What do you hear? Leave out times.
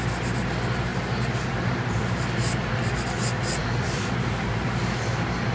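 Wooden graphite pencil sketching on paper: light scratching strokes in irregular runs, over a steady low hum.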